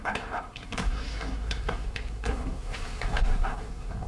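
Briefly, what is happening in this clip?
Handling noise: a loose Seagate Barracuda hard drive set down on a wooden desk and hands moving parts inside an open metal PC case, giving a series of light knocks and clicks over a low handling rumble.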